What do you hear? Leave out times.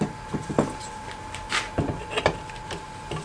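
Irregular light clicks and knocks as a Harbor Freight angle grinder with its cutting guide is handled and set down against a yardstick on a steel strip; the grinder is not running. A faint steady tone runs underneath.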